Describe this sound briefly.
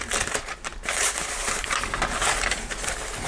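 Foam packing wrap rustling and crinkling as it is untied and peeled off a plastic model kit hull.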